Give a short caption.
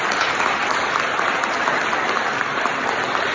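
Congregation applauding.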